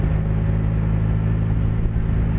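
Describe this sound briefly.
Boat engine running at a constant speed, a loud steady low drone.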